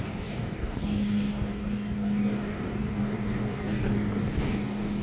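Steady low hum of a metro train standing at an underground station platform, over a haze of station noise, with one sharp click about four and a half seconds in.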